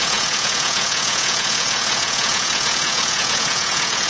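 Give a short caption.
Tractor diesel engine running steadily on an 80% jatropha biodiesel, 20% fossil diesel blend.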